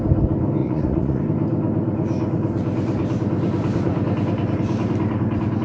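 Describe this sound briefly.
Vintage Elcon 16-inch desk fan running: a steady motor hum with the rush of air from its spinning blades, which wobble because they are bent.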